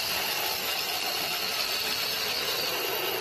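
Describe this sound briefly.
Wood lathe turning a pale wood blank while a hand-held chisel cuts into it: a steady hiss of the tool shaving wood, with the lathe running underneath.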